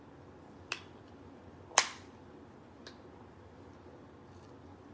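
Cooked crab leg shells cracking as they are snapped apart by hand: a few sharp cracks, the loudest about one and a half seconds in.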